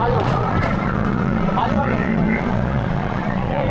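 Street noise: voices of people talking nearby over the low, steady rumble of a vehicle going by, with a single knock about a second in.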